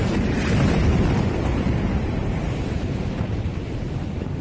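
Blast wave of a huge ammonium nitrate explosion rushing over a phone's microphone: a loud, wind-like roar with a deep rumble underneath that slowly fades.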